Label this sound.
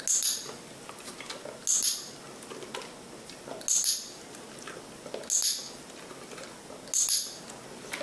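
bowl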